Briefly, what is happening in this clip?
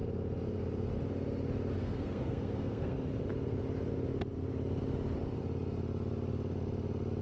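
KTM 1090 Adventure R's V-twin engine running steadily at low road speed, heard from on the bike.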